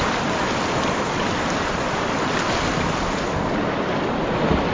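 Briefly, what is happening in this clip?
Rushing whitewater of a river rapid at high flow, about 6,000 cfs, heard close to the water from a kayak, with wind buffeting the microphone. The sound changes abruptly a few times.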